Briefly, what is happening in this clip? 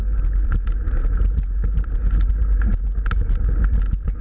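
Mountain bike rolling over a rough, overgrown dirt track, with a steady heavy low rumble of wind buffeting the action camera's microphone and many small clicks and rattles from the bike and grass brushing past.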